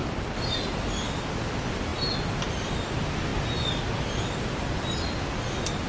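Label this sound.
bird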